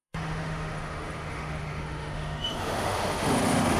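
Semi-truck engine running with road noise as the truck drives along a highway. It is a steady low hum that grows louder over the last second or so.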